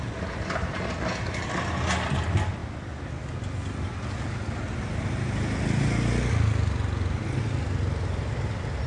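Street traffic: motor scooters and cars running and passing, a steady low rumble that swells about five and a half seconds in, with a few sharp clicks and one louder knock about two and a half seconds in.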